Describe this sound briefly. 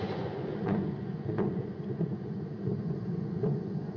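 SpaceX Falcon 9 rocket exploding on the launch pad, heard from a couple of miles away.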